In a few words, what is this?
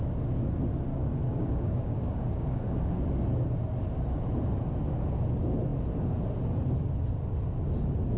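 rumble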